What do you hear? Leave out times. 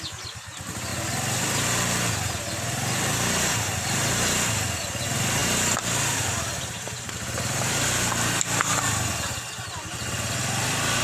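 A motorcycle engine runs steadily close by as its front tyre rolls over and crushes plastic cups and bottles of liquid.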